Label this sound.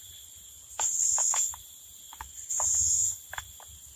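insect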